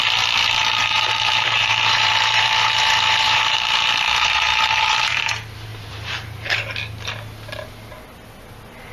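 ZENY refrigeration vacuum pump running with a steady whine and hum as it holds the gauge manifold under vacuum. It is switched off about five and a half seconds in and cuts out suddenly, so the gauge can be watched to see whether the vacuum holds. A few light clicks follow.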